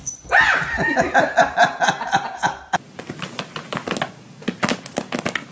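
An animal whining in pitched, bending cries for about two and a half seconds. Then a quick run of clicks and taps as a cat paws at a tablet screen game.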